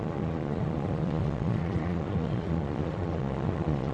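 Steady tyre and wind noise inside the cabin of a Tesla Model Y Performance cruising at about 65 mph on 22-inch wheels with Pirelli tyres, a low even rumble with no engine note.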